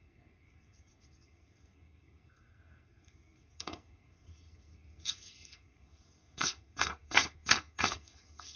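Drawing tools being handled on a desk: a single knock about four seconds in, a brief rustle, then a quick run of five sharp clicks, about three a second, with one more click near the end.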